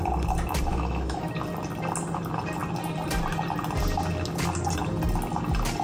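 Farberware single-serve pod coffee maker brewing, its stream of coffee trickling and dripping into a ceramic mug. A low hum cuts in and out underneath.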